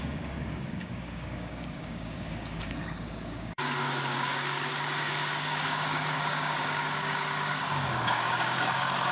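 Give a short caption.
Heavy logging truck engines working under load. First a loaded log truck's engine pulls steadily uphill.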